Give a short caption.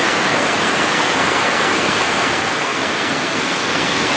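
Mountain river water rushing steadily, an even hiss with no breaks.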